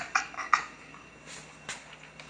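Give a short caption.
A person laughing: a couple of short voiced giggles.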